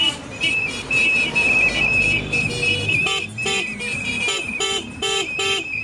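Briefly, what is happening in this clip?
Many vehicle horns honking over and over in a slow-moving motorcade of mototaxis, in quick repeated toots.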